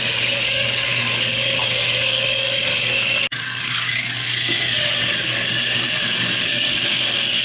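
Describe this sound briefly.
Battery-powered Thomas Wooden Railway Lady engine with all-wheel drive: its small electric motor and gear train whir steadily as it climbs a plastic track incline.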